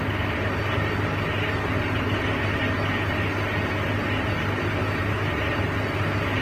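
Steady mechanical hum with an even hiss over it, unchanging throughout.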